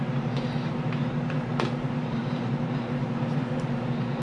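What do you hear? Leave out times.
Steady low machine hum, with a few sharp clicks as cured resin petri dishes are flexed out of a silicone mold.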